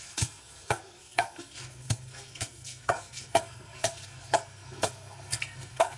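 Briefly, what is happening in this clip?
Long wooden pestle pounding a wet green paste in a mortar.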